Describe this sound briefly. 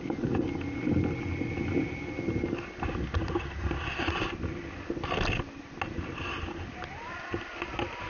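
Steady wind rushing over an action camera's microphone on a tandem paraglider during launch and flight.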